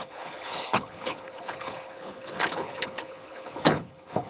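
Scattered knocks and clicks on a boat, the loudest about four seconds in, over a faint steady hum.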